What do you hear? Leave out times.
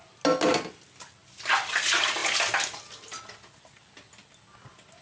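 Dishes being washed by hand at a kitchen sink.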